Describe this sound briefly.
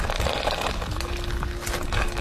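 Foam-bead slime being squeezed and stretched by hand: dense crackling and sticky popping as the beads and slime press together.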